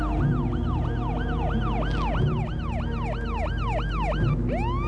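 Police car siren in fast yelp mode, its pitch rising and falling about three times a second. Near the end it changes to a slower rising wail.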